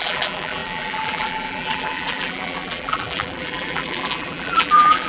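Two sharp clicks early on, then a few light ticks, as a handheld multimeter and its test probes are handled at the boat's batteries. A faint steady hum runs underneath, and a brief high tone sounds about four and a half seconds in.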